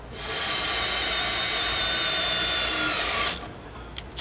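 Cordless drill with a 21/64-inch bit boring through a steel trailer frame, a steady whine that starts about half a second in and stops after about three seconds once the hole is through.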